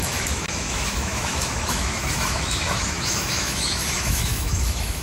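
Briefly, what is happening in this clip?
Outdoor ambience: a steady low wind rumble on the microphone.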